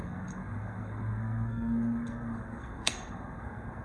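Light clicks and taps of paper cards and clip embellishments being handled and pressed onto a tabletop, with one sharp click about three seconds in. Under them, a low drone swells and fades over about two seconds.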